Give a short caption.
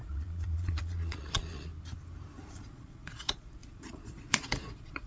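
Glossy trading cards being handled and shuffled in the hands, giving a scattering of faint, sharp clicks and snaps as the card edges knock together.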